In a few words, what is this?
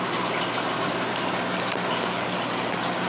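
background hiss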